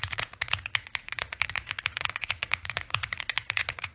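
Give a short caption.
Fast touch-typing on an Aula F75 mechanical keyboard.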